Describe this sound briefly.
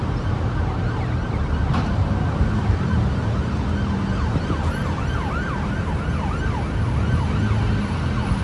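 An emergency vehicle's siren in a fast yelp.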